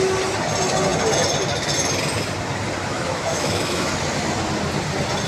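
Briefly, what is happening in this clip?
Steady noise of rain and traffic on a wet street, with auto-rickshaw engines running.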